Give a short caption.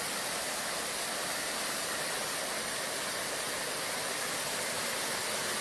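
Small mountain waterfall pouring over rock into a pool.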